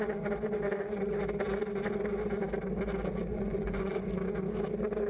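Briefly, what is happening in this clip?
Trolling boat's engine and propeller droning steadily, heard underwater through a camera housing as a muffled, even hum over low rumble.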